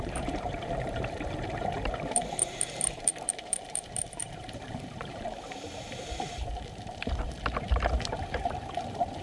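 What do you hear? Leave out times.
Muffled underwater sound of a scuba dive: a steady wash of water, with several separate hissing breaths through the diver's regulator and bubbly exhalations between them.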